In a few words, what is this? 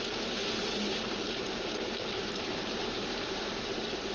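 deep fryer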